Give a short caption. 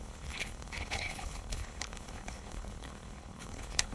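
Scattered clicks, taps and plastic rattles of hands taking apart car dashboard trim and an instrument cluster.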